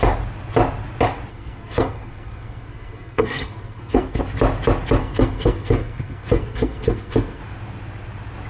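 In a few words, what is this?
knife chopping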